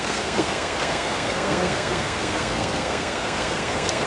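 River water rushing steadily, with faint voices briefly in the first two seconds.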